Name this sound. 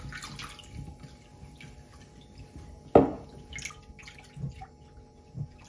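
pouring water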